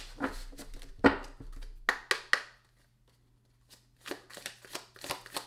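A deck of oracle cards being shuffled and handled, a run of quick flicks and taps, with a short pause about two and a half seconds in before the flicking starts again.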